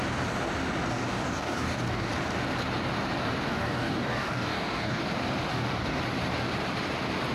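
A steady rushing noise with a faint low hum under it, unchanging throughout.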